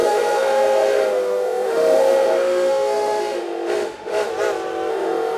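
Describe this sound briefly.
Steam whistles on several passing Shay geared steam locomotives, blowing long chord-like blasts almost without pause.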